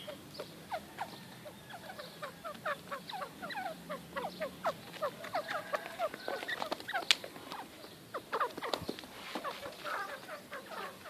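Young francolins (teetar) calling, a quick run of short falling chirps, several a second, while they peck at the ground. A sharp click about six and a half seconds in.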